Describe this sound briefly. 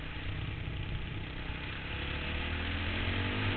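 Honda dirt bike engine running while riding along a dirt trail.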